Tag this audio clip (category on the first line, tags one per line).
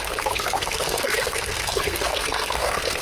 Soundscapes > Nature
field-recording
foley
gentle
outdoor
soundscape
stream